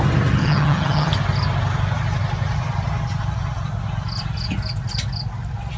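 Insects chirping in short high runs, three chirps about half a second in and five more near the end, over a low steady motor hum that slowly fades. A few faint clicks near the end.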